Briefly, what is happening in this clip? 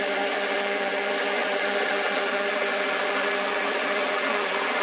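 Boxford lathe running steadily with a cutter turning in its chuck, milling a shallow groove about 10 thou deep along the edge of a workpiece fed across on the cross slide. The motor and gearing give a steady hum with a whine.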